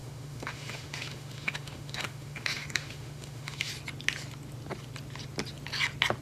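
Siamese cat eating wet cat food, chewing and licking in a string of small, irregular clicks and smacks.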